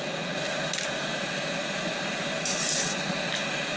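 Small handling noises on a workbench: a light click about a second in and a brief rustle near three seconds, over a steady background hiss.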